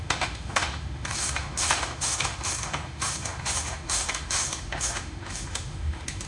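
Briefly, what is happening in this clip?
Ratchet wrench clicking in quick repeated strokes as the ski mount's axle bolts are tightened down.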